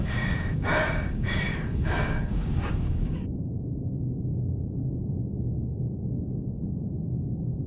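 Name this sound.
breathing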